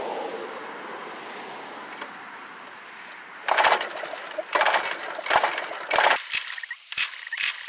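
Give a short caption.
Starter cranking a 6 hp Briggs & Stratton flathead single-cylinder engine over in several bursts.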